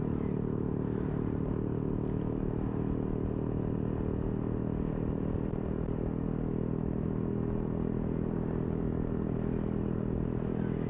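Sport motorcycle's engine running at a steady cruise, heard from the rider's seat, with a low wind rumble underneath. The engine pitch holds even, with no revving or gear changes.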